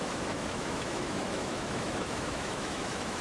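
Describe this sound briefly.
Tsunami floodwater rushing past, carrying the wreckage of houses: a loud, steady rushing noise with no break.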